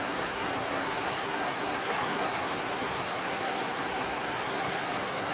Pont d'Outrelepont, Malmedy, Belgique - Warche river
River is quite high.
Tech Note : Sony PCM-D100 internal microphones, wide position.